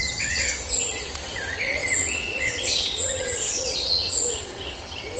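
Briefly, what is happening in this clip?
Several songbirds singing at once, a dense run of overlapping high chirps and trills, with a few lower repeated calls mixed in. A steady low rumble lies underneath.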